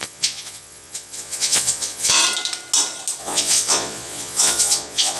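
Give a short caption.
Flat metal spatula scraping and clinking irregularly against a karai (wok) while stirring cumin seeds and dried red chillies frying in mustard oil, over a light sizzle of the oil.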